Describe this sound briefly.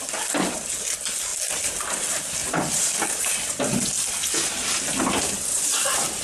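Several goats eating long green grass leaves from a trough: irregular crisp crunching and tearing as they chew, with the dry rustle of the leaf blades being pulled and shaken.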